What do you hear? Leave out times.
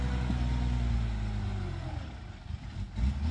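Diesel dump truck engine running under load, with a steady heavy drone.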